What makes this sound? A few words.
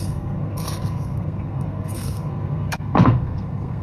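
food preparation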